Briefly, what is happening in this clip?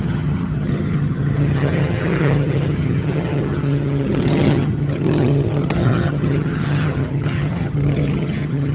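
Several pit bike engines racing, their pitch rising and falling and overlapping as the riders accelerate and back off.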